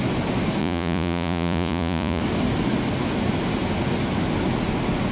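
A steady low rumble, with a faint click about one and a half seconds in.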